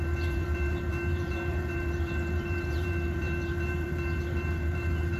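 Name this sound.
diesel locomotive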